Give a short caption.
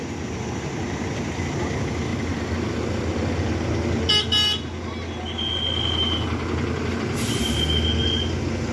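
Buses' engines running as they drive past slowly in a line.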